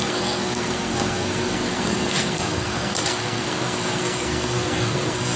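Steady low hum of background noise, with faint clicks as the laptop's base is handled and lifted off its screen lid; the sharpest click is a little after three seconds in.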